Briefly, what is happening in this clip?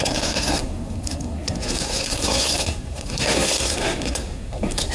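A paver marking tool's metal scribe point scraping a line across clay pavers as the tool is slid along the edge restraint, in uneven strokes with sharp clicks and knocks.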